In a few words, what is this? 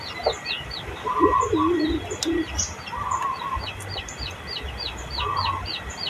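pigeon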